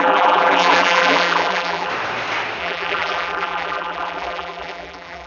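A car driving past over snow and ice: engine and tyre noise swell to their loudest about half a second in, then fade steadily as it drives away.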